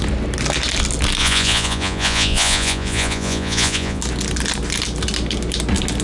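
Crinkly plastic toy wrapper being crumpled and picked open by hand: irregular crinkling and crackling.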